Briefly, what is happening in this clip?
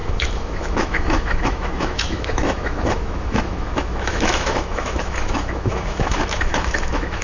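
Close-miked chewing and wet mouth clicks of a person eating stir-fried mi goreng noodles.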